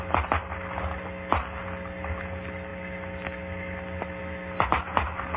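Anti-aircraft guns firing at practice, heard on an old radio broadcast recording: several sharp reports, a clear one about a second in and a quick cluster about four and a half seconds in, over a steady hum.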